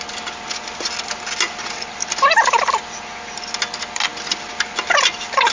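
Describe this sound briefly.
A connector being unplugged and a circuit board worked out of its slot in a metal card cage: scattered clicks and knocks.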